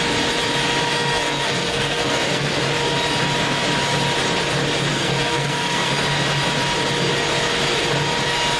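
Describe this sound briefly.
Rotary hammer drill (перфоратор) starting abruptly and running steadily.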